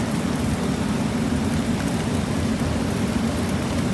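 Garden sprinkler spraying water in a steady hiss, with a low hum underneath.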